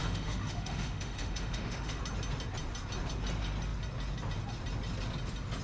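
Miniature ride-on park train running, heard from aboard: a steady low rumble with a fast, even rattling clatter from the wheels and cars on the track.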